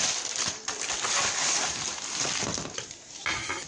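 Rustling and crinkling of plastic wrap and cardboard packaging as a ceiling-fan blade is slid out of its box, with a single sharp click about three and a half seconds in.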